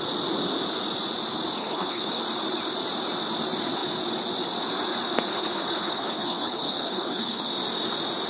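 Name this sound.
insects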